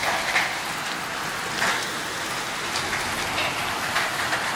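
Heavy rain pouring down with small hailstones mixed in: a steady hiss of rain on the ground and roofs, broken by a few sharper hits.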